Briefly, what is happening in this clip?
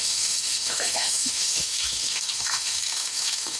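Steak sizzling on a hot metal mesh tray, a steady crackling hiss.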